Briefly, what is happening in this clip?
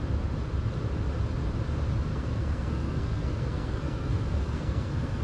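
Air-conditioning system running on a cooling call: a steady mechanical hum with the noise of the fan moving air.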